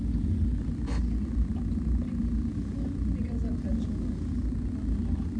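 Steady low rumble of classroom room noise, with faint murmured voices and a single light click about a second in.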